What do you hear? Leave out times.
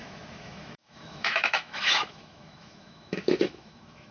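A knife knocking a few times on a plastic cutting board as raw chicken drumsticks are scored.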